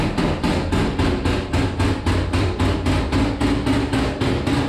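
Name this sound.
ghost train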